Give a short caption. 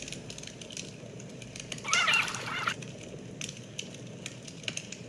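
Campfire crackling.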